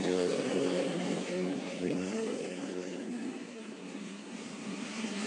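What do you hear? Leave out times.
A large vehicle's engine running close by, rising and falling in pitch.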